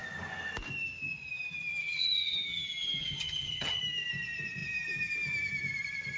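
Correfoc carretilles, spark-spraying fireworks on the devils' forks, whistling in several long, slowly falling tones at once, with a new whistle starting about two seconds in. Two sharp bangs go off, about a second in and again near four seconds.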